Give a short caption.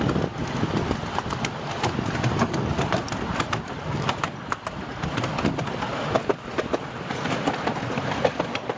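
Miniature steam train heard from its passenger carriage on the move: a steady running rumble with continual clicks and knocks of the small wheels over the rail joints.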